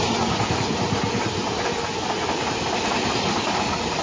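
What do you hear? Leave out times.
GBRf Class 66 diesel locomotive passing at speed, hauling a long rake of engineers' wagons. The engine is heard briefly.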